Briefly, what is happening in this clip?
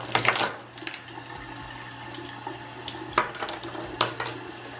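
Makeup brush handles clicking and clattering against each other and a stone countertop as the brushes are picked up and wiped clean, over a rustling of bristles. The clicks come irregularly, in quick clusters, with a low steady hum underneath.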